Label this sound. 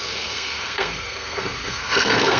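ratchet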